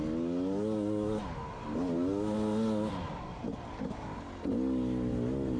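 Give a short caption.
Beta 300 two-stroke enduro motorcycle engine revving up and down in repeated short bursts of throttle on a trail.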